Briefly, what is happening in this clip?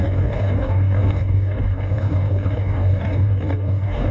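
Steady, loud low rumble of wind and road vibration picked up by a seat-post-mounted GoPro Hero 2 as the bicycle rolls along a paved path.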